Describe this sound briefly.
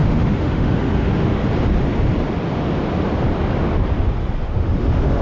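Ocean surf breaking on a sand beach.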